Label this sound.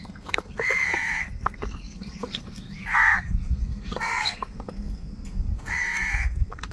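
crow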